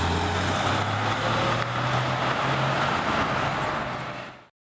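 Porsche 911 flat-six engine accelerating past close by, its note climbing steadily in pitch. It fades out quickly near the end.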